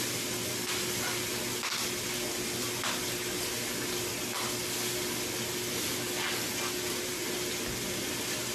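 Pork sizzling in a hot stock pot with a steady hiss, broken by about five short, sharp rustles and clacks as country-style ribs are pulled from their plastic packaging and dropped in.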